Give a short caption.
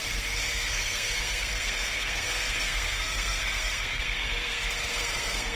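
Yamaha Banshee ATV's two-stroke twin engine running under throttle at road speed.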